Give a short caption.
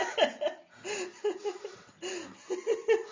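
A man's voice in short, unclear bursts, untranscribed.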